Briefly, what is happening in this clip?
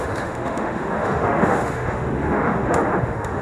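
Wind buffeting a phone microphone while riding a bicycle along a street: an uneven rushing rumble that rises and falls, with a few faint ticks.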